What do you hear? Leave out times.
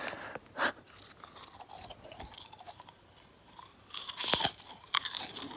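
Crunching and chewing of sea-salt popcorn close to the microphone.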